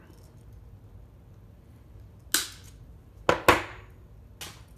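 Cutters snipping through the lure's stiff wire: three sharp snaps, the first about two and a half seconds in and two more close together a second later, then a fainter click.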